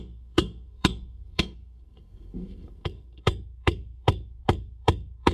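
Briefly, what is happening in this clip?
Hammer and chisel knocking the old brick-on-edge coping and weak mortar off a brick garden wall.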